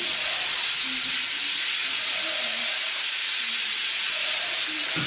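Pressure cooker on a gas stove venting a jet of steam through its weight valve in a loud, steady hiss, the sign that it has come up to pressure.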